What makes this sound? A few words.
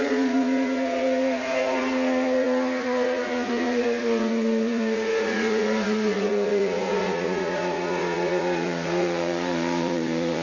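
motorcycle engine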